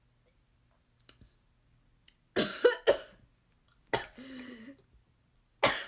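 A woman coughing about five times in quick bursts, one trailing off in a voiced rasp, after a sip of fizzy kombucha went down the wrong way.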